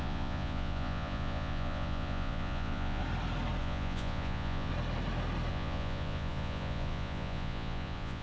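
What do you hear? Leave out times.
Diesel engine of a log-laden truck running steadily under load as the truck crawls forward through mud and branches, with a low, even hum.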